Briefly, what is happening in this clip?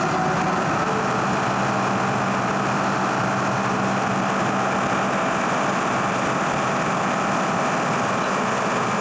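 New Holland 8070 diesel combine harvester running at work, its engine and threshing machinery making a loud, steady noise as it drives into standing wheat and cuts.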